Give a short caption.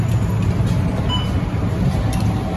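Interior of a Scania K230UB single-decker city bus under way, its diesel engine running with a steady low hum.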